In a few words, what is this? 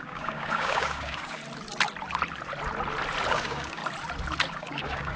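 paddle in water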